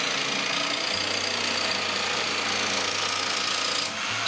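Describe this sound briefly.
Makita electric jigsaw cutting through a 12 mm board with a trimmed, reused blade whose unworn lower teeth cut freely; the tool cuts steadily.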